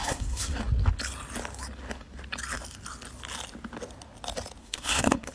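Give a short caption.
Close-up biting and chewing of powdery freezer frost.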